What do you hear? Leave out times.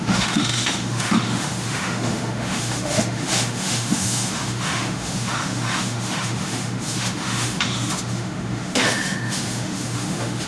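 Rubbing and scraping of cleaning work on a tiled kitchen floor under a counter.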